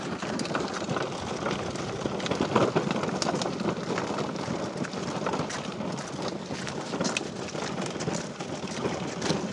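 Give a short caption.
Child's battery-powered ride-on toy car driving over brick paving: a steady rattling rumble of its hard plastic wheels and drive, with many small clicks.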